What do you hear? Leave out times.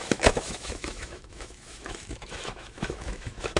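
Plastic shrink wrap being torn off a trading card box and crumpled in the hand.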